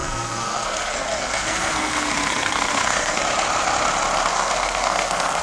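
Water rushing through a hand-held impeller-type magnetic water flow sensor and spraying out of its outlet, a steady rushing noise that starts suddenly, loudest in the first moment.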